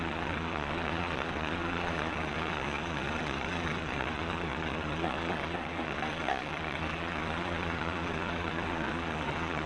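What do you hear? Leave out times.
Heavy diesel engines of a Cat 972H wheel loader and a HOWO 8x4 dump truck working as crushed granite is loaded, a steady deep rumble.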